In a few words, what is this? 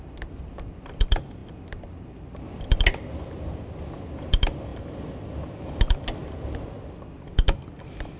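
ratchet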